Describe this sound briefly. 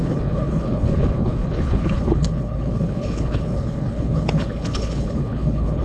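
Jet ski engine running steadily at low speed, a constant hum with a steady higher tone over a low rumble of wind and water.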